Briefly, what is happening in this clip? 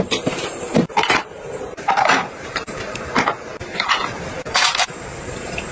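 Irregular sharp clicks and knocks, about a dozen, of hard plastic wall-mounted bathroom racks and holders being handled and items set into them.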